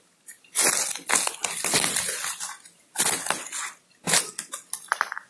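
Footsteps crunching on gravel and loose stones, several steps with short pauses between.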